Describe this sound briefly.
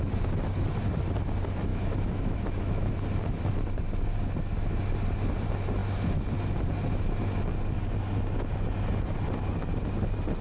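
Motorcycle riding along at a steady speed: an even engine and road drone under heavy wind noise on the microphone, with a faint high whine that slowly falls in pitch.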